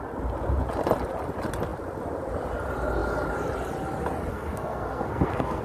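Wind rushing over the microphone and the rolling rumble of a mountain bike's tyres on a paved street while riding.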